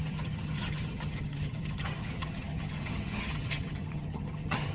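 Steady low hum inside a minivan cabin, with a few soft clicks and rustles as things are handled.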